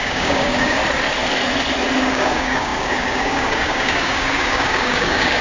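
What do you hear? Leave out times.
N gauge model locomotive running on its track, a steady even whirr of the small electric motor and wheels.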